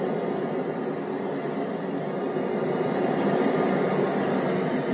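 A steady, even rushing noise with no breaks, like moving air.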